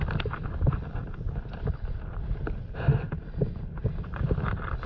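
Wind buffeting an action-camera microphone and small waves lapping against inflatable paddleboards, with scattered light knocks and taps, the sharpest about half a second in and twice more a little past the middle.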